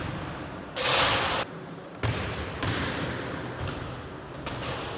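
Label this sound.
basketball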